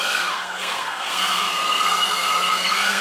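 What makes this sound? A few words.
leaf blower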